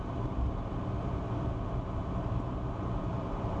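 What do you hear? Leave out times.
Cirrus SR20's piston engine running steadily at low taxi power, propeller turning, heard from inside the cockpit as an even, unchanging drone.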